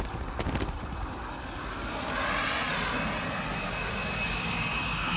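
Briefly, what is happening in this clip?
Motorlet M701 centrifugal-flow turbojet running steadily, a high compressor whine over the jet roar.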